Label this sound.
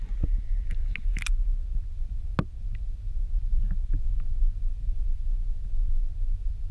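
underwater camera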